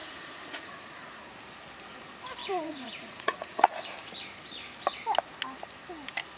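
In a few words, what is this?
sizzling pan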